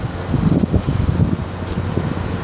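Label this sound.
wind noise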